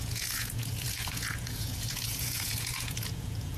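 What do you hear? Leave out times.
Dry soap curls crushed and crumbled between fingers.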